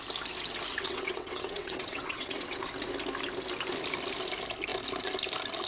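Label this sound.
water tap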